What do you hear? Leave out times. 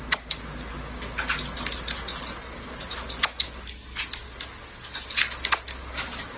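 Cat purring close to the microphone.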